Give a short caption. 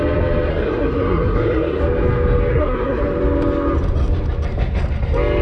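Steam locomotive's chime whistle sounding one long blast.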